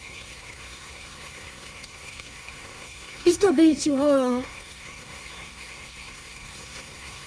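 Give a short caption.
Steady, high-pitched chorus of frogs calling.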